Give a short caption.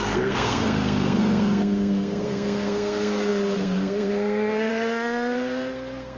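Motorcycle engines passing through a corner one after another, their pitch falling as they slow and rising again as they accelerate away.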